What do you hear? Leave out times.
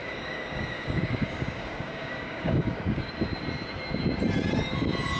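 JR West local commuter electric train drawing to a stop at the platform, with a steady high whine over the rumble of the wheels.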